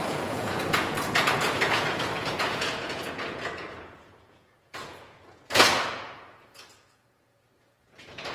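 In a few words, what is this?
overhead crane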